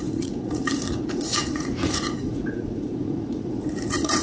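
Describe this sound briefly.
Cutlery on a plate: a fork scraping and clinking against a ceramic dinner plate while cutting into a patty, with a few sharp clinks.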